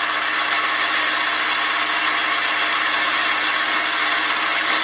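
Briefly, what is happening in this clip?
Milling machine running with an end mill taking a cut along a metal connecting rod, milling the shank to width. A steady machine whine with several tones over the noise of the cut.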